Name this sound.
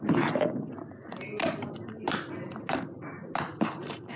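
slime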